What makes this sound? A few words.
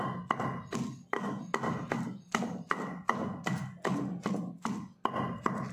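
mortar and pestle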